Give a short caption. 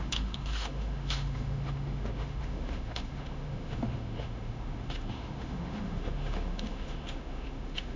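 Close-miked chewing of a mouthful of fresh herbs and spicy salad, with many small crisp crunches and wet mouth clicks.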